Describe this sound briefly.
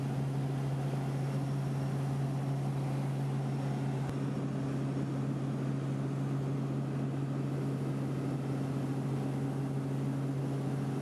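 Robinson R44 Raven II helicopter heard from inside the cabin: the steady drone of its rotors and six-cylinder Lycoming piston engine, a strong low hum held at one pitch over a rushing noise.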